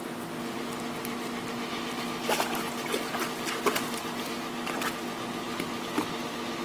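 Scattered light splashes and patters of water, a quick few together between one and a half and two and a half seconds in, then single ones spread out, the sharpest about three and a half seconds in, over a steady hum.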